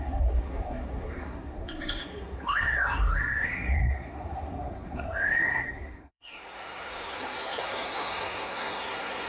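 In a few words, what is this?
birds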